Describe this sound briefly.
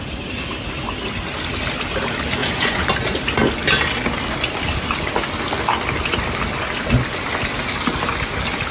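Sliced pork belly sizzling and bubbling in a wok of deep hot oil.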